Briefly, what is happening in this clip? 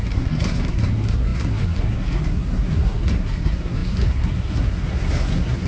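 Open safari canter, a truck-based open bus, driving along a dirt track: a steady engine drone with short knocks and rattles from the body throughout.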